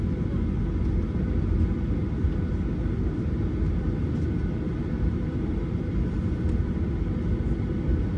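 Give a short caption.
Cabin noise of a Boeing 737-800 taxiing: a steady low rumble from the rolling gear and the CFM56-7B engines at taxi thrust, with a few steady whining tones over it.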